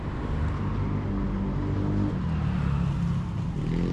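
Road traffic: a motor vehicle's engine running close by with a steady, even note, over general street noise.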